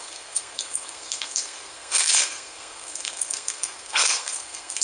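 Small wet clicks and smacks from a mouth crammed with marshmallows. Two short breathy rushes of air come about two and four seconds in.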